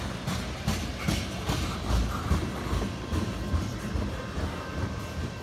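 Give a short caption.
Freight train tank cars rolling past, their wheels clicking over the rails.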